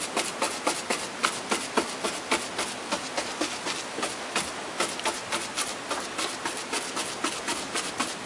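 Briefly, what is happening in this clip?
A large round paintbrush punching paint onto a fascia board in quick dabbing strokes.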